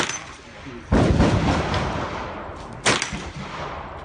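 Three gunshots at a shooting range: sharp cracks about one and two seconds apart, the second trailing off slowly.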